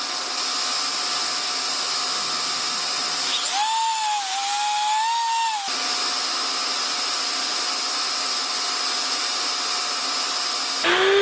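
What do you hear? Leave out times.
Festool Kapex sliding miter saw crosscutting a board.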